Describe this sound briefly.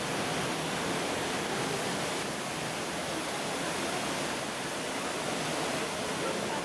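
Waterfall pouring into a pool: a steady, loud rush of falling water.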